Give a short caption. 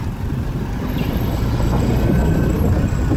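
Motorcycle riding along, heard from a camera low by its front fork: steady wind buffeting and road rumble.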